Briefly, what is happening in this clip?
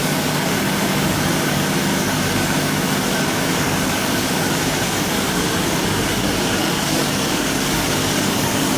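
Electric motors and a centrifugal blower of an EPS wall-panel production line running steadily: a continuous machine drone with a few constant low tones.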